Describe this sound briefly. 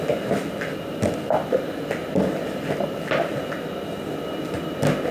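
Hands kneading pizza dough on a plastic-covered counter.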